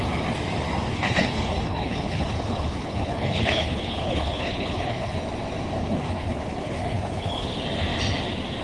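Electric train running along the track as it moves away, a steady rumble with a few light clicks from the wheels.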